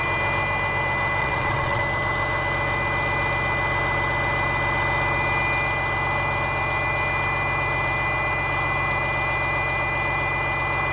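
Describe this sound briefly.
Low air warning buzzer sounding with the key on.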